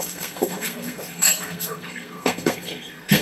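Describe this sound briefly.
Scattered light taps, pats and soft rustles of hands working thin sheets of yeast dough on a silicone baking mat: folding a layered sheet and spreading butter over it.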